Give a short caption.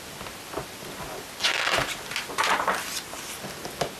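A page of a hardcover photo album turned by hand. Soft paper rustles come as it is lifted.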